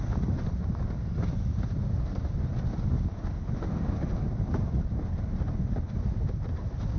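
Strong wind buffeting the microphone of a camera on a windsurfer under way, a dense low rumble with irregular sharp slaps and splashes of water against the board.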